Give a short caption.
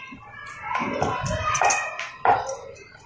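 Rolling pin rolling and knocking on a round stone rolling board as puri dough is rolled out, with glass bangles clinking.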